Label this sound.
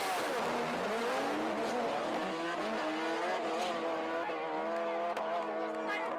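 motorcycle engine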